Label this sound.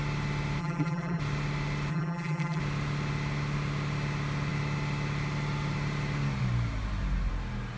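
car engine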